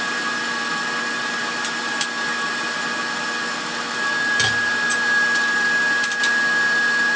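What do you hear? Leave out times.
A few light clicks and knocks.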